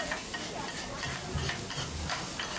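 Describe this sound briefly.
Food sizzling as it is stir-fried, with metal spatulas clacking and scraping against the hot iron pan in quick, irregular strokes.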